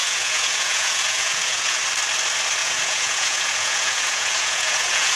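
Chicken karahi sizzling steadily in ghee in a non-stick frying pan while it is bhuna-fried in its masala.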